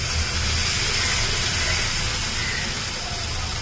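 Batter-coated nendran banana slice sizzling steadily as it deep-fries in hot oil, with a low steady hum underneath.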